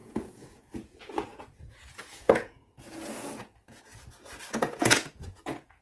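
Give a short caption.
Cardboard shipping box being opened and unpacked by hand: tearing, scraping and rustling of cardboard and packing, with irregular knocks and clicks.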